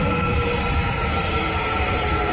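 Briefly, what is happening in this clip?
Electric subway train running.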